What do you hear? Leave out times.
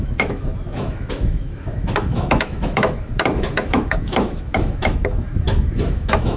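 Mallet striking a wood chisel driven into the plank of a wooden boat hull.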